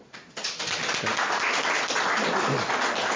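Audience applauding, starting about half a second in after a brief hush.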